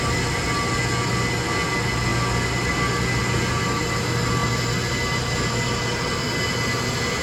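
Accuturn 8922 brake lathe machining a brake rotor on its automatic feed: the motor runs with a steady hum and whine while the two cutting bits shave metal off both faces of the spinning rotor, with an even hiss of cutting.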